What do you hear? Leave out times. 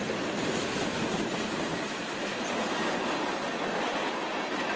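Freight cars of a passing train rolling by close at hand, steel wheels clacking over the rail joints in a steady loud rumble.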